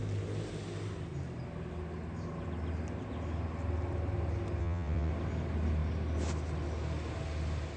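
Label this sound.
engine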